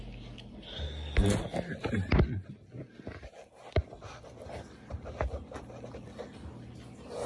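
Handling noise from a phone camera that has been knocked face down on carpet: rubbing against the microphone and sharp knocks about one and a half, two and a half and four seconds in, as it is picked up and stood back up.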